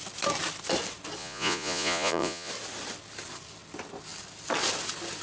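Forged-aluminium cookware pots and metal-rimmed lids knocking together as a bubble-wrapped pot is lifted out of its box: a few clanks, the loudest a little past two seconds in with a short ring. Bubble wrap crinkles near the end.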